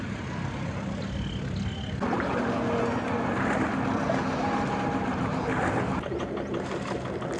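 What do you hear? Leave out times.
A small boat's engine running steadily.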